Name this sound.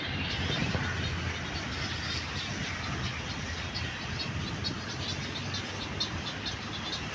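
traffic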